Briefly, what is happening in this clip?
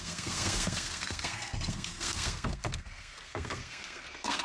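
Rubbish being rummaged through by hand in a plastic wheelie bin: plastic bags, paper and cardboard rustling and crinkling, with frequent knocks and clicks against the bin. Bursts of low rumble come and go throughout.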